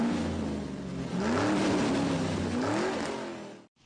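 Car engine revving, its pitch climbing three times, then cutting off abruptly shortly before the end.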